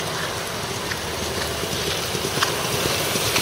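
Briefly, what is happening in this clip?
Hoofbeats of a galloping eventing horse on turf.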